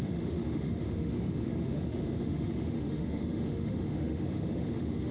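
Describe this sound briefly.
Steady cabin noise of an Airbus A320-family jetliner in flight: the jet engines and rushing airflow heard from inside the cabin, a constant low rumble with a faint steady whine above it.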